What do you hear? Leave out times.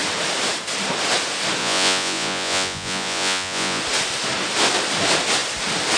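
A mass of thin plastic bags rustling and crinkling in quick, repeated bursts as they are grabbed, crushed and flung about by people moving through them.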